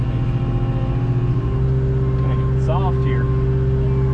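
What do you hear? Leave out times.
Skid steer engine running steadily, heard from inside the cab.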